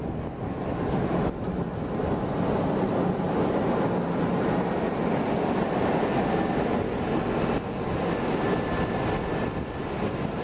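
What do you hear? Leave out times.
Steady heavy-vehicle rumble at low speed: a loaded logging truck's diesel engine running right alongside, with tyre and road noise.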